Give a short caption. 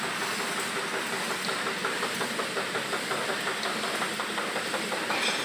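Rows of screw-making machines running together in a fast, steady mechanical clatter.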